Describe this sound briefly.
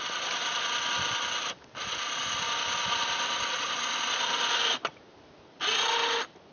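Electric winch motor whining as it pulls a felled tree. It cuts out and restarts several times in short pulls, and its pitch sags and wavers as it strains under the load.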